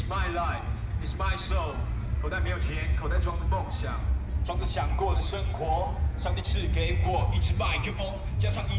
Xinpu Station, New Taipei City - Street dance competitions
New Taipei City, Taiwan